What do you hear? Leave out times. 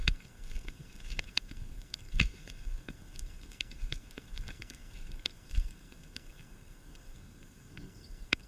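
Mountain bike tyres rolling over dry reed stalks, sticks and mud, with irregular crackling, snapping clicks and knocks of the bike.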